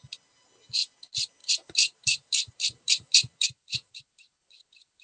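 A knife blade scraping a stick of soft pastel into dust in quick, short, even strokes, about four a second. The strokes are faint at first, strongest in the middle, and lighter again near the end.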